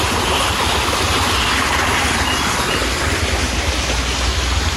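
Steady rush of water flowing along a stone-lined stream channel.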